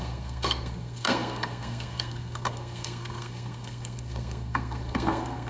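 Scattered clicks and knocks of plastic FasTrack model railroad track sections being handled and separated, the loudest knock about a second in, over a steady low hum.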